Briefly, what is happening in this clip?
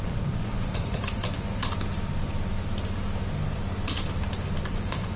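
Typing on a computer keyboard: irregular keystrokes.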